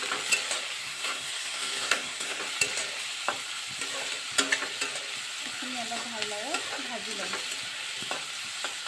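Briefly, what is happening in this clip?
Chopped vegetables (potato, peas, cabbage, carrot) sizzling in hot oil in a kadhai, stirred with a spatula that scrapes and clicks against the pan.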